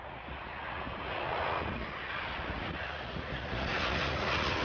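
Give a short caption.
Boeing 787-9 airliner on final approach with its landing gear down.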